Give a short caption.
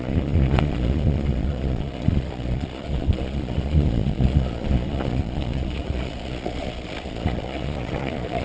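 Mountain bike riding over a rough dirt and gravel track: tyre rumble, rattling of the bike and wind on the action camera's microphone.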